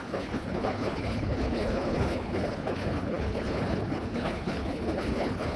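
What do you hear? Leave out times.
Loaded container wagons of a freight train rolling past, the wheels clicking rapidly over the rail joints under a steady rumble of wheels on rail.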